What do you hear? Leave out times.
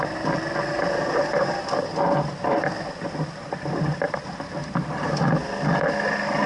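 ATV (quad bike) running at low throttle, with irregular knocks and clatters from the machine as it moves over rough, muddy ground.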